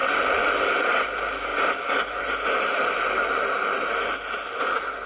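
Radio static: a steady hiss with a few faint crackles, no station voice coming through.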